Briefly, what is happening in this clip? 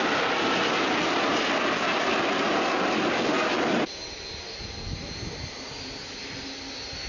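Loud jet noise from a Lockheed Martin F-35B Lightning's Pratt & Whitney F135 engine, first hovering on its lift fan.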